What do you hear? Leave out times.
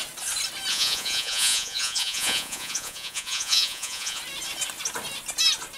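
A flock of zebra finches calling all together: a dense, constant chatter of short, high, overlapping chirps.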